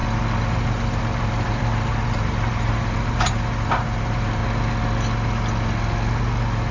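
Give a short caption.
John Deere 8530 tractor's six-cylinder diesel idling steadily.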